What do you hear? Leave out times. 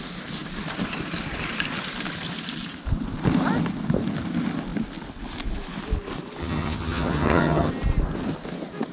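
Wind and snow noise rumbling on a helmet-mounted camera's microphone, with a few sharp knocks and faint, muffled voices.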